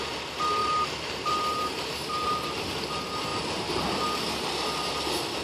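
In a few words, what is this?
reversing alarm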